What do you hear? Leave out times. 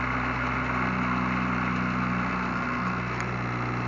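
Snowmobile engine running steadily, with small shifts in pitch. A few sharp clicks cut through it.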